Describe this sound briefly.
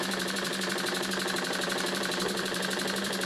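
Stuart Models single-cylinder oscillating engine running on compressed air, with a fast, even rhythm of exhaust puffs and clicking from the oscillating cylinder.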